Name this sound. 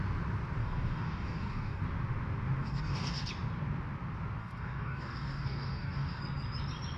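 siren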